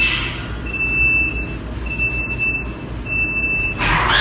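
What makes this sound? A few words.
oven timer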